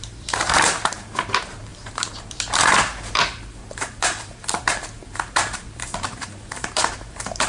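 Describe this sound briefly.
Tarot cards being shuffled by hand: many crisp card clicks.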